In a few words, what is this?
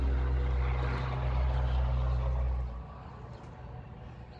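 vehicle engine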